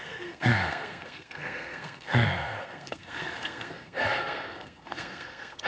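A man's heavy breathing while climbing a steep hill: three loud voiced sighs, each falling in pitch, with hissing breaths between. The sound of someone out of breath from the exertion.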